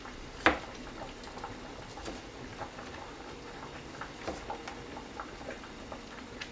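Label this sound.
faucet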